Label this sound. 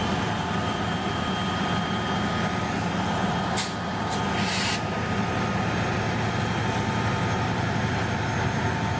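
diesel locomotive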